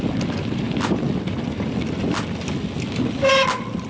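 Mountain bike rolling down a sandy dirt track: steady tyre and wind noise with a light tick about every second and a half. About three and a half seconds in, a short single horn-like toot.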